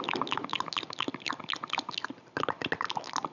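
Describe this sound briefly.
Close-miked ASMR mouth sounds.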